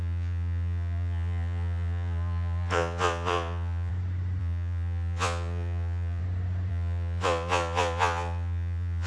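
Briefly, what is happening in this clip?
Short groups of quick, sharp taps, two to four at a time, from a hammer handle driving a Toyota 2TR-FE piston and its rings down through a ring compressor into the cylinder bore. Underneath is a steady low hum.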